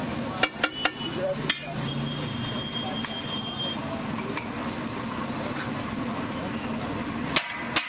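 Egg mixture sizzling steadily on a large flat griddle. A metal spatula knocks sharply against the griddle about four times around half a second in, and twice more near the end.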